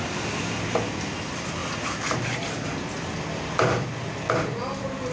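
Long knife chopping through shark meat into a wooden cutting block: a light knock about half a second in, then two sharp chops near the end. A steady low hum runs underneath.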